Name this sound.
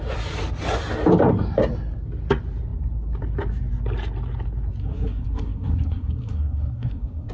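scrub brush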